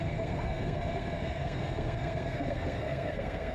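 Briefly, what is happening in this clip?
Underwater ambience picked up through an action camera's waterproof housing: a steady hum over a continuous watery wash.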